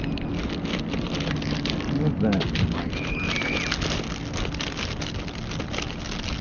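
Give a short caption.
Resealable plastic bag crinkling and rustling as hands rummage through it, a dense irregular crackle that lasts throughout, over a low steady rumble.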